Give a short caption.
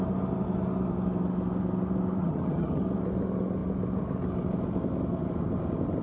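Motorcycle engine running under way in a steady drone.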